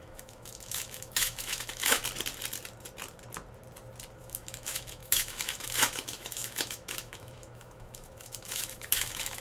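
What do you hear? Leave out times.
Plastic wrapping of a sealed trading-card box and its packs being torn open and crinkled by hand.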